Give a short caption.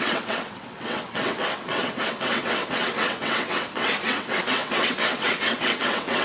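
Fast, even back-and-forth strokes of hand sanding and card scraping on the wooden rim of an octave mandolin body.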